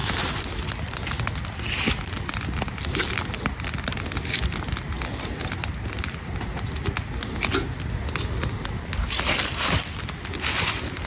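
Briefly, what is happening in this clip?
Dry split wood being handled and pushed into a small smoking campfire: irregular snaps and crackles with rustling and crunching of wood and dry leaves.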